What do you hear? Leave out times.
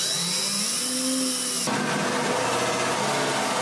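Cordless drill boring a 1¼-inch hole through the wooden back panel of a cabinet: the motor runs continuously under load as the bit cuts.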